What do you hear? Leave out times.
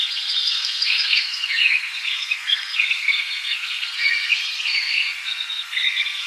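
Morning ambience of many small birds chirping and trilling over one another, with short thin high whistled tones among them.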